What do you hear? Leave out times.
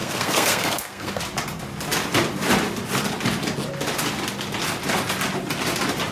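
Irregular run of small clicks, taps and rubbing as warm candy is worked by hand and with tools on a metal candy-making table.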